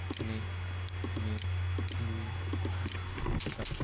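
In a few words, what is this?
computer mouse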